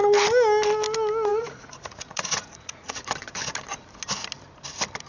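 A person's voice holding one high note with a slight waver, which breaks off about one and a half seconds in. After it come scattered small clicks, taps and rustles of the camera being handled.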